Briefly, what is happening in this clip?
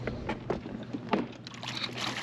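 Water sloshing around a small fishing boat, with scattered clicks and knocks.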